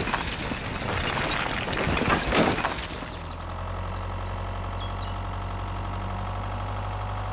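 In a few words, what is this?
bricks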